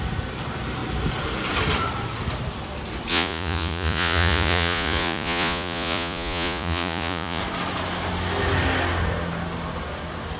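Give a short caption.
Street traffic of motor scooters passing close by, engines running steadily.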